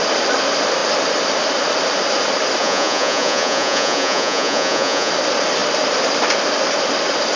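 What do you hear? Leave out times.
Steady cabin noise inside an Airbus A380 airliner on approach: an even rush of airflow and engine noise.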